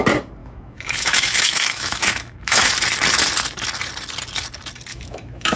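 3D-printed plastic objects being pushed down into a clear plastic storage box crammed with other prints, rustling and scraping against them in two long bursts and a short one near the end.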